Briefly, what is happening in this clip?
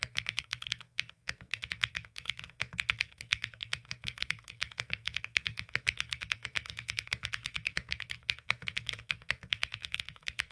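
Continuous fast typing on a NEO80 mechanical keyboard built plateless and gasket-mounted on gasket jackets, with Holy Chickies switches and Keykobo VOC keycaps. The key strokes come in a dense stream, with two short breaks.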